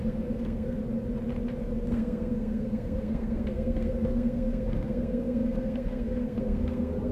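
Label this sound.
rumble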